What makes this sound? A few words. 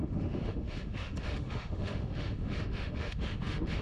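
bucksaw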